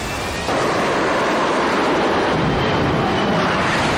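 Jet engine of a Harrier jump jet running at full power as the aircraft takes off, a loud steady rushing noise that steps up sharply just under a second in.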